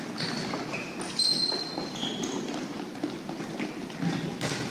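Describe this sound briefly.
Sneakers squeaking and feet shuffling on a gym floor as volleyball players run a setting drill, with several sharp thumps of the ball.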